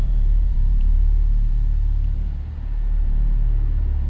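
A steady, loud low rumbling drone that dips briefly just before the middle.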